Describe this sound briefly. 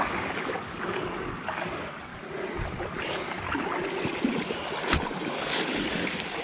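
Creek water running and sloshing, with wind buffeting the microphone in low rumbles and several short, sharp splashes.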